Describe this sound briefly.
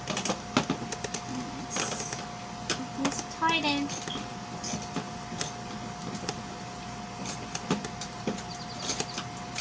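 Irregular clicks and clinks of a hand wrench and screwdriver working the bolts of a wagon during assembly, over a steady hum.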